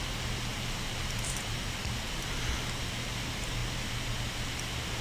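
Steady room noise: a low hum with hiss over it, and a single click about two seconds in.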